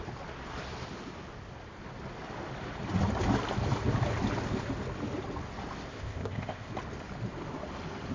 East Pier, Whitby, UK - Gurgling under the slip way ...
Gurgling under the slip way ... East Pier Whitby ... open lavalier mics clipped to sandwich box ... almost flat calm sea ... overcast ...